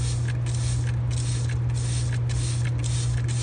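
Plastic trigger spray bottle misting water onto toilet paper wrapped around a papier-mâché form, a rapid series of short hissing spritzes, two or three a second. A steady low hum runs underneath.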